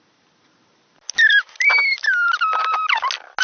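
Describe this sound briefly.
A child's voice making wordless character noises.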